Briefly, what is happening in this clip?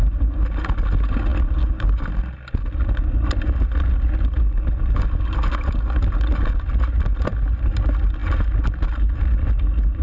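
Wind buffeting a bike-mounted camera's microphone during a fast mountain-bike descent on dirt singletrack, with constant rattling and knocking of the bike over rough ground and tyre noise on the dirt.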